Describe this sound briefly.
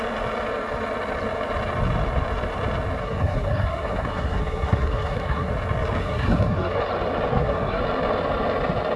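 Pressure washer motor running steadily with water spraying.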